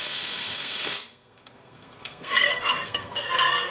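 Stovetop aluminium pressure cooker venting its steam in a loud, even hiss for just over a second, then cutting off suddenly as the pressure is let out so the lid can come off. After a short pause, a metal ladle clinks and scrapes against the open cooker's rim and sides.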